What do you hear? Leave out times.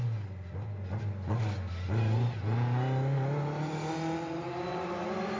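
A racing car's engine on a dirt track, revving up and down as it goes around the circuit.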